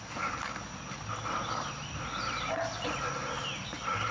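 Outdoor summer ambience of insects chirring, with a steady high thin tone. Two short knocks come about half a second and nearly three seconds in, the second the louder.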